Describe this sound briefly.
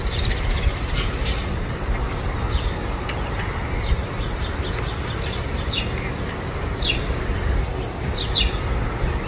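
Insects chirping.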